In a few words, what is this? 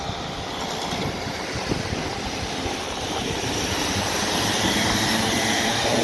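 go-kart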